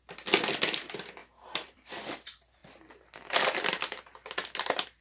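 Crinkling and crumpling of a snack wrapper handled in the hands, in two main bouts of about a second each: one just after the start and another about three and a half seconds in.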